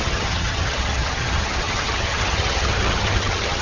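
Loud, steady rushing noise with a heavy, uneven low rumble: wind buffeting the camera microphone.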